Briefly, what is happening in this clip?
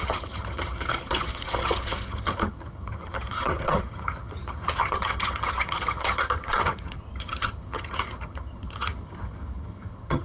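Foil trading card packs being torn open and crinkled by hand, with a few sharp clacks as packs and cards are set down on the table.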